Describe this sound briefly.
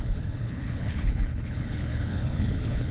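Wind buffeting the microphone in a steady low rumble.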